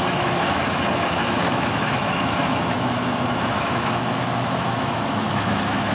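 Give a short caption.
NS 929 combine harvester running: its diesel engine and threshing machinery make a steady, dense mechanical noise.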